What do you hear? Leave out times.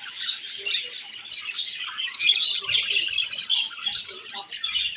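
Budgerigars chirping and chattering in many short, high calls overlapping one another.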